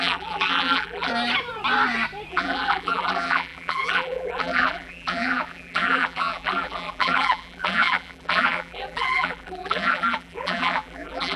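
Domestic geese honking, a constant stream of short rasping calls, several a second.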